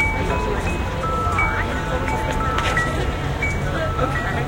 over 3 minutes of loud motorcycles streaming by revving their engines plus sirens and horns during an insane motorcade of bikes and choppers that temporarily took over streets of the Westside Highway. Sirens are not police but are from bikes in the motorcade. Includes people talking and crowd noise in the background, some distant helicopter and followed up by some very relaxing chimes in the park that's adjacent the Highway. Recorded September 2022.
This recording was done with binaural mics, and will sound best on headphones.
File was edited for fade in/out, hi pass filter